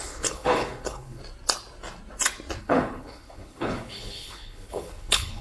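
A person chewing a mouthful of raw broccoli: irregular crunches, with about five louder ones spread unevenly.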